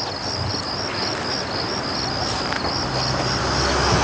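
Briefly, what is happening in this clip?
Crickets chirping steadily in a high, evenly pulsed trill.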